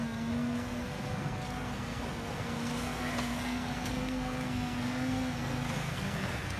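Street traffic noise with a steady pitched hum running through it, which drops out briefly about a second in and again near the end.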